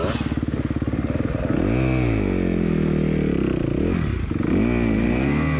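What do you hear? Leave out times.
Enduro dirt bike engines at close range.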